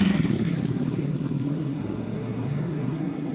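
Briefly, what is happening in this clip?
Ducati Streetfighter V4 motorcycle engine running.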